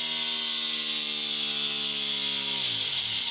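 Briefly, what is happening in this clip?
Ducati Monster 821's L-twin engine through a MIVV Speed Edge slip-on exhaust, its revs rising and falling over and over.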